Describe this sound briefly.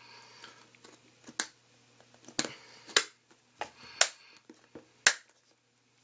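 Hands handling a hard plastic product box.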